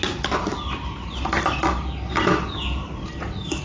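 Metal spoon stirring sugar into mashed banana in a glass bowl, with scattered clinks and scrapes of the spoon against the glass; the loudest clink comes about two and a half seconds in.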